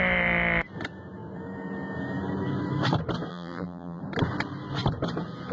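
A loud buzzing drone, rising slightly in pitch and then holding, cuts off about half a second in. It is followed by a car's electric power-window motor running, a steady whirr broken by irregular clicks and knocks from the window mechanism.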